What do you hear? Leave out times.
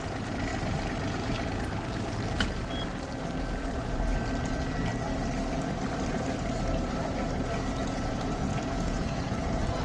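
Boat engine idling steadily while the boat moves ahead at slow speed.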